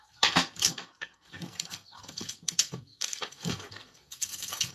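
Irregular clicks, knocks and clatter of plastic parts being handled as a Philco micro system's cabinet is taken apart to remove its panel and circuit board.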